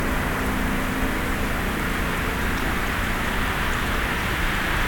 Bald Eagle Regional Park, County Rd, White Bear Township, MN, USA - Bald Eagle Regional Park
Ambient sounds of the parking lot of the Bald Eagle Regional park. Road noise from nearby Highway 61, some birds, and vehicles coming into the parking lot can be heard.
Recorded using a Zoom H5